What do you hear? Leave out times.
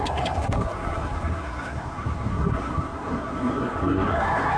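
Kite flutes (sáo diều) on a flying kite, droning in the wind.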